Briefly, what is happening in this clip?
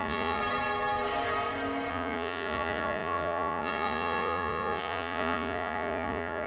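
The ring of thirteen church bells of Liverpool Cathedral, with a tenor of 82 cwt in A♭, being rung full circle. The bells strike one after another over a continuous overlapping hum.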